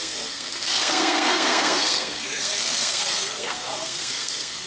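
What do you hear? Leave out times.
Water jet from a fire hose spraying onto burning debris, a steady hiss.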